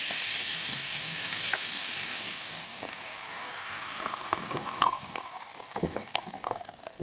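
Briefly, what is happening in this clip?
Cola poured from a plastic bottle over ice into a glass jar.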